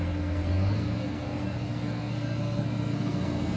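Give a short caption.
Diesel railcar engine running steadily with a low hum and a constant tone.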